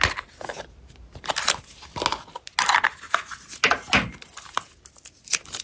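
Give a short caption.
Sparse sticky clicks and short crackles of glossy slime being handled.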